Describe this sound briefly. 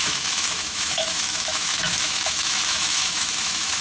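Green beans, broccoli and Brussels sprouts sizzling in oil in a frying pan while being stirred with a wooden spatula.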